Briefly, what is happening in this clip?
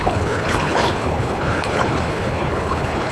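Steady rush of a flowing creek, with a few faint clicks.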